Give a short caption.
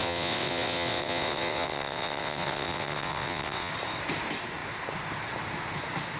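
Breda tram running on street track.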